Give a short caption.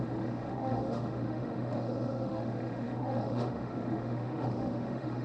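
Forging press running with a steady mechanical drone from its motor and pump while its round drawing dies work a hot Damascus billet.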